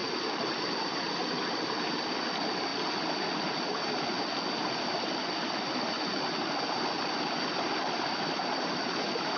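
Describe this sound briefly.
Shallow rocky stream rushing steadily over boulders in small cascades. A thin, steady high-pitched tone sits above the water.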